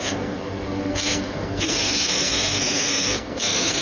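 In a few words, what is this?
spray can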